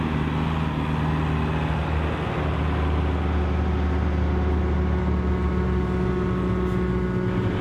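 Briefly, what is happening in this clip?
Mercedes-Benz MB Trac 800 tractor's diesel engine running steadily at working speed.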